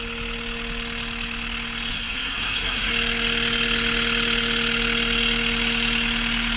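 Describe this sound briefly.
CAT 259D compact track loader's Cat C3.3B diesel engine idling with a steady hum.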